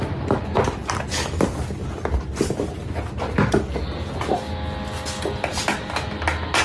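Plastic front fairing of a KXD ATV being handled and pressed into place around the dashboard: irregular light clicks and taps of plastic, the sharpest near the end.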